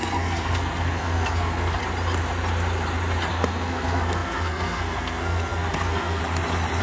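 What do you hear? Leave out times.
Diesel engine of a heavy earthmoving machine running steadily, with a few sharp metallic clicks and clanks over it.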